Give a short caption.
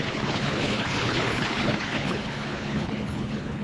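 Bow wave rushing and splashing along the hull of a sailboat under motor, with wind on the microphone, over the steady low hum of the boat's engine.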